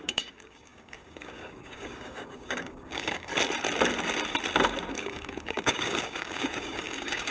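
Clear plastic kit bag crinkling and rustling as styrene sprues are handled and slid out of it, with a few sharp clicks among the crackle. It is briefly quieter about half a second in, then busier from about two and a half seconds in.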